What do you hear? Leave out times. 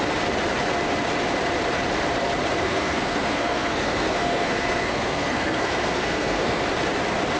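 An-12 transport's four turboprop engines and the slipstream rushing past its open cargo ramp in flight: a steady, loud rushing noise with two constant whining tones running through it, unchanging throughout.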